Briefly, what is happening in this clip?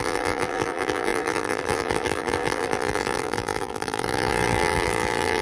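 Small single-cylinder motorcycle-type engine fitted to a motorised wheelchair, running steadily with a fast, even putter.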